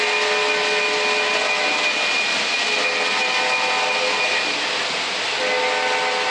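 O gauge model freight train rolling past on metal three-rail track, its wheels making a steady loud rumble, while a model diesel locomotive's onboard sound system blows its horn in three long blasts.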